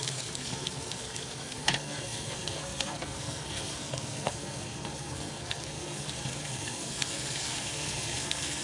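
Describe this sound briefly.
Okra frying in oil in a pan.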